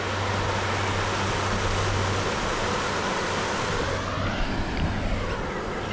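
River water running over a shallow rocky rapid, a steady rush, with a low rumble under it for the first few seconds.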